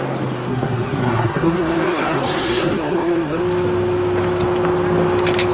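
Locomotive sounds in a rail yard: a low hum, then a steady held tone that comes in about one and a half seconds in, with a short hiss of air or steam near three seconds and a few light clicks near the end.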